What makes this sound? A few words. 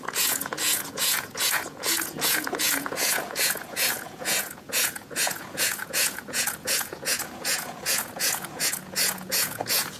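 water spray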